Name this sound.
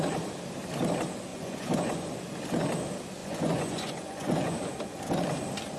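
power press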